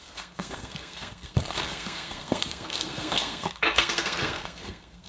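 Cardboard box flaps and paper packaging rustling and crinkling as they are handled, with scattered light clicks and one sharp knock about one and a half seconds in.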